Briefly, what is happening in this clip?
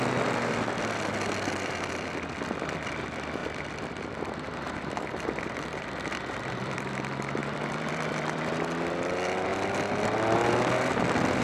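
Motorcycle engine heard from the riding bike with steady wind rush. It eases off early on.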